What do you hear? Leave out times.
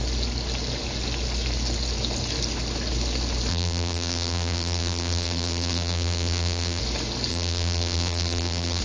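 Battered catfish fillets deep-frying in a pan of hot oil: a steady sizzle with scattered small pops and crackles.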